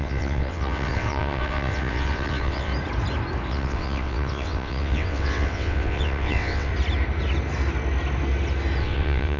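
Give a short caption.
Birds chirping and calling many times over a steady low rumble.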